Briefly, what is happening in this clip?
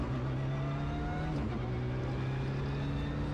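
Rally car engine heard from inside the cabin, pulling hard through the gears. The revs climb and drop back at each of many quick upshifts.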